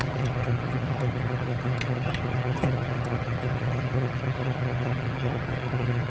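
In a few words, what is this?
plastic wrapping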